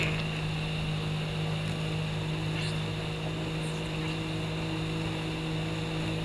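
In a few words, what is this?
motor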